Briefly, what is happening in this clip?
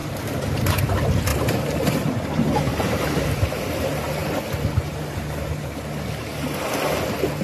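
Sea waves washing against shore rocks with wind on the microphone, over a steady low hum.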